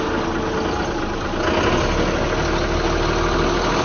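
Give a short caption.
Heavy truck diesel engines running.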